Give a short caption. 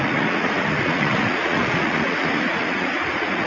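Rain-swollen river in flood: fast, muddy water rushing and churning in a steady roar of white noise.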